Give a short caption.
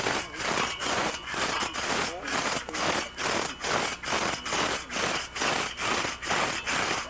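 Two-man crosscut saw cutting through a white pine trunk.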